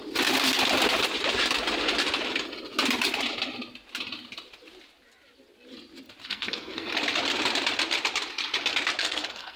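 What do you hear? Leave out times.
Domestic pigeons cooing over and over in low, throaty coos.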